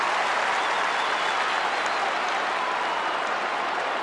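Large football stadium crowd cheering and clapping steadily, a continuous roar of many voices, in response to a strong mark.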